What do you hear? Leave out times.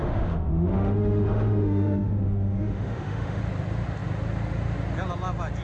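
Turbocharged Nissan Silvia S15 engine heard from inside the cabin, revving up and dropping back over and over as it is driven hard through a drift run.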